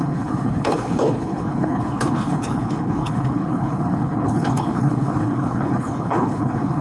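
Steel grill tongs clinking against the grill grate and the metal pan as ribs are lifted and laid down: two clinks close together about a second in, a lighter one soon after, and another near the end, over a steady low rushing noise.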